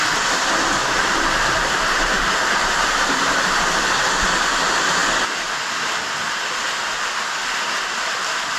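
Steady rushing of a small creek cascading down a narrow rock slot; it drops a little in level about five seconds in.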